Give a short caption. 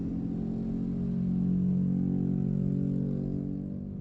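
Car engine and road noise heard from inside the cabin while driving.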